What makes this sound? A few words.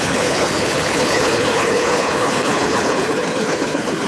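freight train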